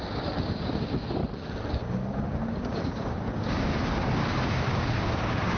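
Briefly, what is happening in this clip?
Motorcycle riding sound from on-bike cameras: wind rush and a running engine, changing abruptly a few times.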